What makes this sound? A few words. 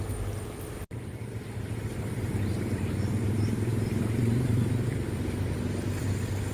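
engine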